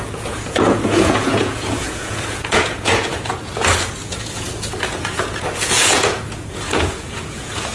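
Hard plastic toy-food basket and its lid knocked and clattered as they are handled, in scattered separate knocks, with a longer rustle of a clear plastic wrapping sheet a little past the middle.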